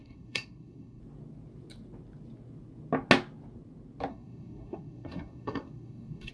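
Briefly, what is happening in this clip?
Small plastic clicks and taps of a Samsung SCH-U540 cell phone and its battery cover being handled. There are several separate clicks.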